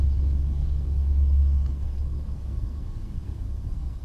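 A low, steady rumble that fades down about two and a half seconds in.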